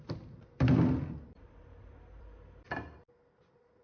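Kitchenware being handled: a loud thunk about a second in that rings on briefly, and a shorter knock near three seconds.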